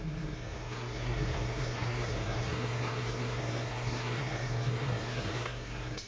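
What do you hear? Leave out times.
Bathroom faucet running into the sink while hands are washed under it.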